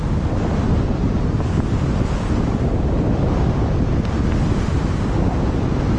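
Steady rush of wind buffeting a GoPro's microphone as a skier runs fast downhill, mixed with skis sliding over snow.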